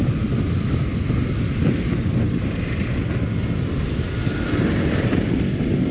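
Motorcycle riding slowly with its engine running steadily, under a heavy rumble of wind on the microphone.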